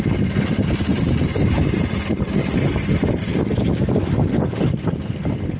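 Outrigger fishing boat's engine idling in a steady low rumble, mixed with rough-sea and wind noise.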